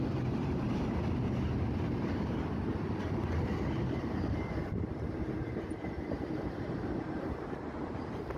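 Double-stack container freight train's well cars rolling past, a steady rumble of steel wheels on rail, with a single sharp knock about four and a half seconds in.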